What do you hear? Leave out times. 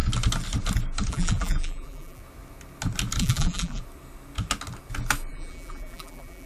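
Typing on a computer keyboard: irregular runs of key clicks with short pauses between them, and dull low thumps under the busiest stretches.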